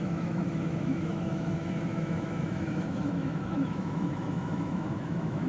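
JCB 3DX backhoe loader's diesel engine running steadily under the work of the backhoe arm as it digs soil.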